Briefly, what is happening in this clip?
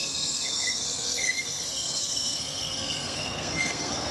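Amtrak passenger train of double-deck Superliner cars passing close by, with a steady rumble of steel wheels on rail.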